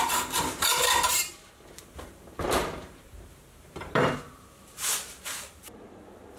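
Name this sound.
hacksaw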